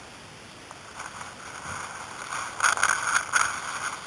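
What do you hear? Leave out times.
Water lapping and splashing against the side of a small boat's hull in choppy water.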